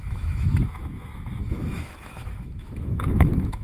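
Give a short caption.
Skis hissing and scraping through snow in a run of turns, with wind rushing over the camera microphone.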